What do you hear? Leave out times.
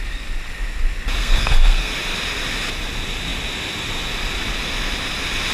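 Ocean surf washing and breaking around a wading angler, with wind on the microphone.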